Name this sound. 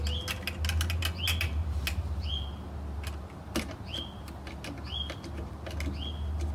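instrument console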